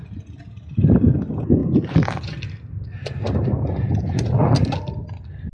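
Wind rumbling on a handlebar camera's microphone and a gravel bike rolling over a cracked, rough asphalt path, with scattered short clicks and rattles from the bike.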